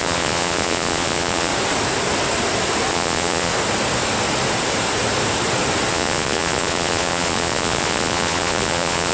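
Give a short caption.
A waterfall pouring in a steady, unbroken rush of falling and splashing water.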